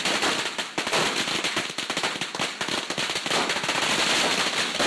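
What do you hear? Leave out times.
A long string of firecrackers hung on a pole going off in a rapid, unbroken rattle of bangs.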